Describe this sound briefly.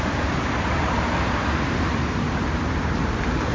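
City street traffic: a steady wash of road noise.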